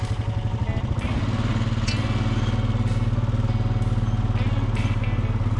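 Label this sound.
quad bike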